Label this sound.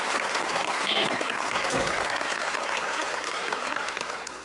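audience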